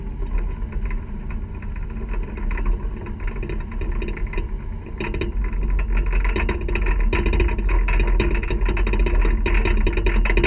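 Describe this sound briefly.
Boat motor running at low speed while the boat manoeuvres in to a dock.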